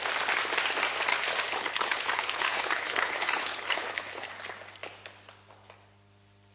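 A studio audience of children applauding. The clapping fades out between about three and a half and five and a half seconds in, leaving only a faint steady hum.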